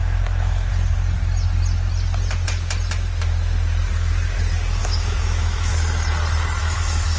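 Outdoor background: a low steady rumble with a few faint clicks about two and a half seconds in and faint bird chirps.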